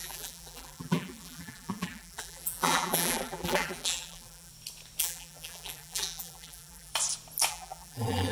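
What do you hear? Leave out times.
T15 Torx screwdriver tightening screws into a plastic monitor housing.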